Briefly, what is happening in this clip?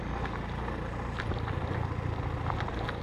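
Motorcycle engine running steadily while riding over a rough gravel road, with many sharp clicks and rattles from stones under the tyres and the bike shaking.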